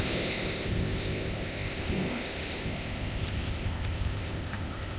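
Car running on a mountain road, heard from inside the cabin: a steady low engine and road rumble.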